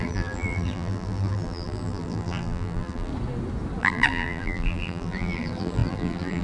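Small birds chirping and calling in many short notes, with one louder, harsher call about three and a half seconds in, over a steady low rumble.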